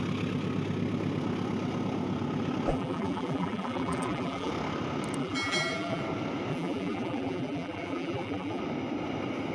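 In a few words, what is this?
train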